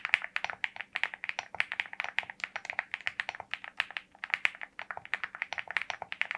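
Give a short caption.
Fast, continuous typing on the LEOBOG Hi75, an aluminium-cased 75% mechanical keyboard with linear switches: many closely spaced keystroke clacks, broken by a few short pauses.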